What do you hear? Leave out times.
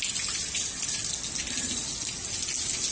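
Water from a running hose splashing over a water buffalo's head and face as it is washed, a steady spatter with a few sharper splashes.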